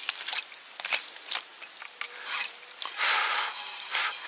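Crackly rustling of reeds and grass brushed close to the microphone, in a string of short irregular bursts; the longest comes about three seconds in.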